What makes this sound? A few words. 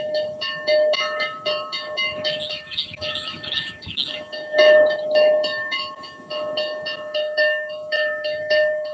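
bell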